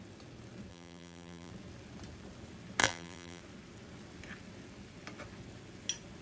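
Sausages sizzling quietly in a little juice in a frying pan, with a metal spatula and fork clicking against the pan as they are turned; the sharpest click comes about two and a half seconds in, another about five and a half seconds in.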